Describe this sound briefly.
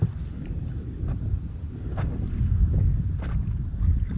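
Wind buffeting the microphone in a strong, uneven low rumble, with scattered short sharp clicks and knocks over it.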